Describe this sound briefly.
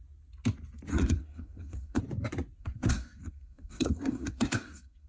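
Clear plastic storage tubs being handled and shifted: a string of irregular clicks, knocks and light scrapes.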